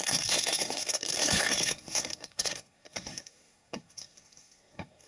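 Foil trading-card pack torn open and crinkled by gloved hands, a dense crackly rustle for about two seconds. After that come a few light clicks as the cards are slid out and handled.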